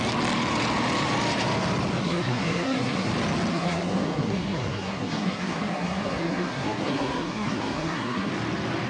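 A pack of street stock race cars running at racing speed around the oval, their engines making a loud, steady din.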